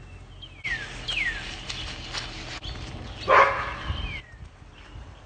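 A dog barking once, loudest about three and a half seconds in, amid several short, high calls that fall in pitch.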